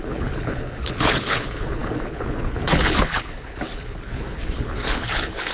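Mountain bike riding over a rough, muddy singletrack: a steady low rumble of tyres and frame, broken by several sharp clatters and knocks from the bike over roots and bumps.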